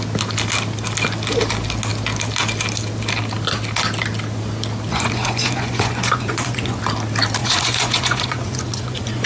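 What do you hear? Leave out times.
A Shiba Inu puppy faintly crunching dry kibble, in quick irregular crisp crunches with short pauses between mouthfuls.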